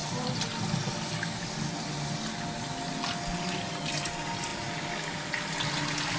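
Kitchen faucet running into a stainless steel bowl of long grain brown rice while a hand swirls the grains in the water to rinse them. Steady running water with a few small knocks and clinks.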